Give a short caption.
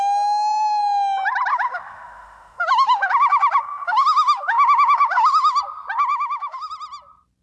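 Common loon calls: two long wailing notes that rise and hold.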